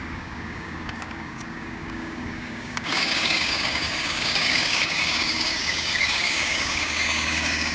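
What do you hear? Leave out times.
Toy remote-control 4x4 monster truck driving over sand: its small electric drive motor whirs in spurts as it is throttled, with the tyres scrabbling on the sandy ground, over a steady low hum.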